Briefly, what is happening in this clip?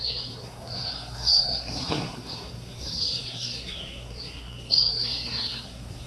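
Small birds chirping, many short high calls and quick falling notes following one another, over a low steady hum.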